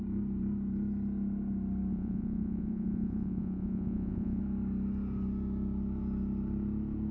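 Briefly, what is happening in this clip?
V-twin ATV engine running under way at fairly steady revs, its pitch easing up and down a little with the throttle.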